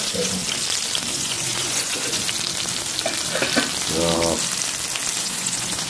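Breaded chicken cordon bleu cutlets frying in oil in a pan: a steady sizzle with fine crackling.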